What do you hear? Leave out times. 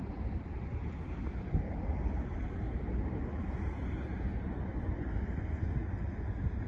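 Steady outdoor road-traffic rumble, with wind buffeting the microphone.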